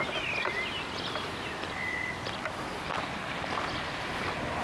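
A few scattered footsteps on rough concrete, with faint short high chirps in between.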